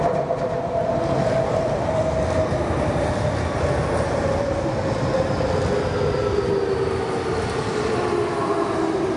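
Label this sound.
electric train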